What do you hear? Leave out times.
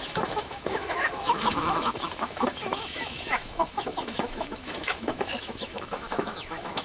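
A flock of hens clucking continually as they feed, with many scattered sharp clicks among the calls.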